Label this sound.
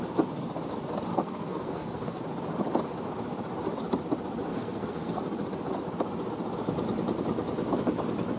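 boat engine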